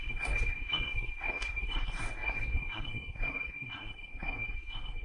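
Typing on a computer keyboard: uneven key clicks, about two or three a second, over a faint steady high-pitched whine.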